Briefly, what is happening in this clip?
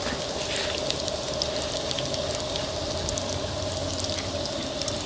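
A hand working through dry breadcrumbs in a stainless steel bowl.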